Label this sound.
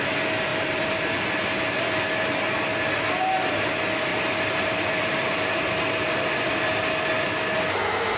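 machinery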